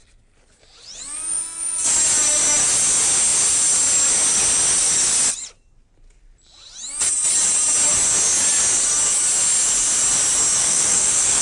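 Milwaukee Fuel cordless cut-off tool spinning up with a rising whine and cutting into the metal earthing strip at a lightning-protection earth rod. It makes two runs: one of about three and a half seconds, a short stop, then a second of about five seconds.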